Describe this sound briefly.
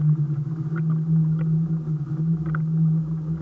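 Electric outboard motor of a solar-powered outrigger banca humming at a steady pitch while under way, with small splashes of water against the hull and float.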